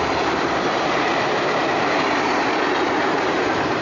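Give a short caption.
CSX intermodal freight train's cars rolling past, the wheels running steadily on the rails.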